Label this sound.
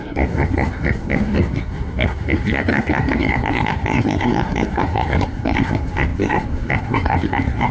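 pig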